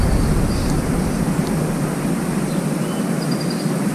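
Outdoor background noise, a steady hiss with some low rumble that fades in the first second, and a faint, high, quick bird trill about three and a half seconds in.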